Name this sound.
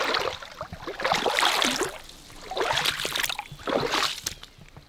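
footsteps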